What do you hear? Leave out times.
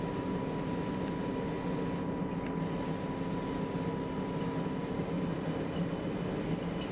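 1994 TMC RTS transit bus with a Detroit Diesel Series 50 engine and Allison VR-731 transmission, heard from inside the cabin while under way: a steady rumble with a constant whine over it. The transmission's lock-up is not engaging, which gives what the uploader calls a hybrid effect.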